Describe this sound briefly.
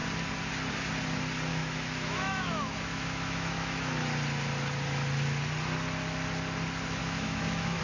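Towing boat's engine running steadily under load.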